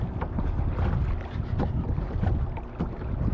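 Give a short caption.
Wind buffeting the microphone with a steady low rumble, while choppy water slaps and splashes against the kayak's bow in many short irregular hits.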